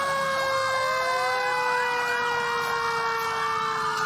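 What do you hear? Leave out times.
Fire engine siren sounding: one long tone that slowly falls in pitch throughout, with a faster wail rising and falling over it.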